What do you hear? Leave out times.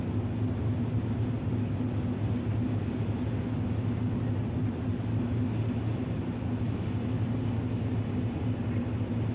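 Tugboat's diesel engines running steadily under load while pulling on a towline, a constant low drone with no change in pitch.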